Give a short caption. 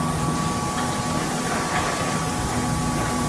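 Hydraulic wet-mix concrete kerbstone press running: a steady machine hum with several held tones, and a few short sharp noises.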